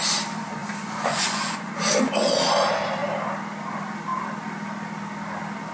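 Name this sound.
breathing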